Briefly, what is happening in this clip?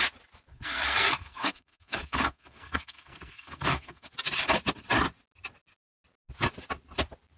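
Handling noise from fitting a plastic vent grille to a board.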